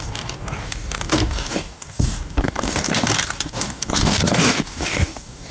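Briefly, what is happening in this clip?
Clothes and belongings rustling and crinkling, with irregular knocks and bumps, as someone shifts about and tries to settle in a cramped, full closet.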